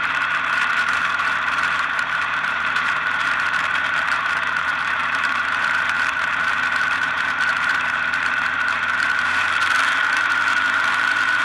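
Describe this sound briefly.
Rans S-12 ultralight's engine running at low power on the landing rollout and taxi.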